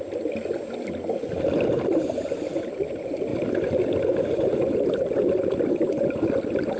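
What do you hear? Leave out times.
Scuba diver breathing through a regulator underwater: a short hiss with each inhale.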